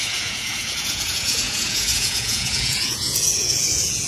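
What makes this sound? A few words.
firework fountain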